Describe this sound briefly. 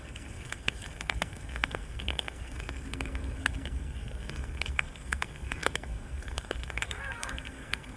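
Several cats crunching dry kibble: a dense, irregular run of crisp crunches and clicks.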